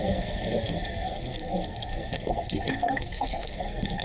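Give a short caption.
Underwater sound on a coral reef.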